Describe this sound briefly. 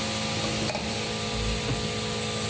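High-speed coil nail collating machine running: a steady mechanical whirr with several held hum tones under a high hiss.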